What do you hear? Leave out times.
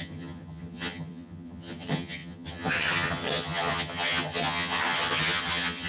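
Cardboard shipping box being opened by hand: packing tape scraped and torn open with a pen, cardboard flaps rubbing and knocking.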